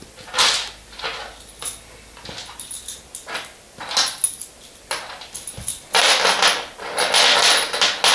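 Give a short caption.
Metal screws and small fittings clinking as they are picked out of a plastic bag and set down one by one on a wooden floor, in scattered irregular clicks.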